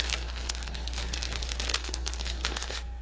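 Packaging crinkling and rustling as it is handled and opened by hand, a dense run of small crackles that stops about two and a half seconds in.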